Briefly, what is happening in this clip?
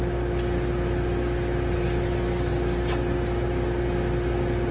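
Steady hum of a woodshop machine running.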